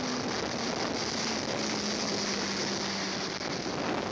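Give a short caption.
Evinrude 90 outboard motor driving a small runabout at speed, mixed with wind buffeting the microphone and water rushing past the hull.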